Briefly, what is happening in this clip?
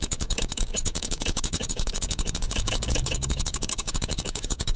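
Socket ratchet clicking rapidly and evenly as it backs out a loosened rear brake caliper bolt.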